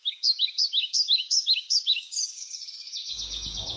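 A songbird singing a run of quick, high, downward-sweeping chirps, about four a second, breaking into a faster trill past the halfway point.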